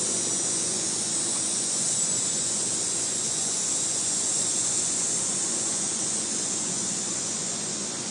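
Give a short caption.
A cicada calling.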